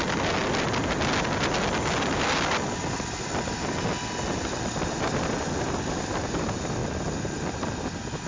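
Tractor engine running steadily as it pulls a mulch-film corn planter past at close range, mixed with heavy wind noise on the microphone.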